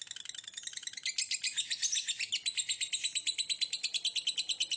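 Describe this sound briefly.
Caged monochrome lovebird 'ngekek', its long continuous chatter: an unbroken run of fast, high, evenly repeated chirping notes that goes on without a pause.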